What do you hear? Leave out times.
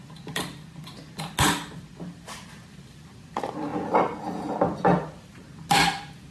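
Glass swing-top bottles and a funnel being handled and set down on a countertop: three sharp knocks among lighter clinks and clicks.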